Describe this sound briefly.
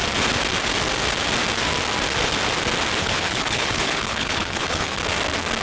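Ground firework spraying sparks, giving off a continuous dense crackling hiss that holds steady throughout.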